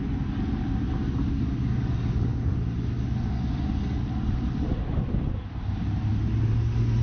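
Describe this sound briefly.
A steady stream of cycling-race team cars and motorcycles driving past one after another, their engines and tyres running without a break.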